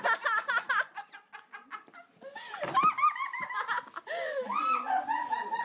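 People laughing, with high-pitched giggles and squealing bursts of laughter; it cuts off suddenly near the end.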